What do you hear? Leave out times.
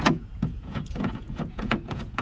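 Hands working the canopy on a polycarbonate RC boat hull, with many irregular clicks, taps and knocks of hard plastic as the canopy is unfastened and lifted off.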